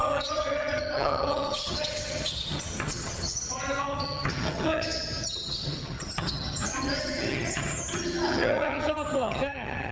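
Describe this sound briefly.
A basketball being dribbled and bouncing on a hardwood gym floor, repeated knocks ringing in a large gymnasium, with players' voices calling over the game.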